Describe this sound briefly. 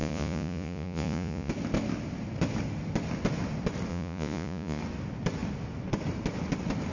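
A long run of firecrackers going off without a break.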